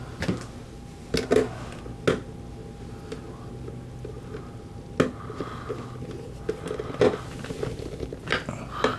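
Scattered light clicks and taps of a hand driver and small screws working against a plastic climate control module housing, as the short screws are turned into the wiring harness connector, backed off first to find the thread so they don't cross-thread.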